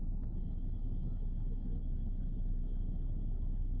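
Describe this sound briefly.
Engine and road rumble of a moving bus heard from inside its cabin: a loud, steady low rumble with a faint steady high whine over it.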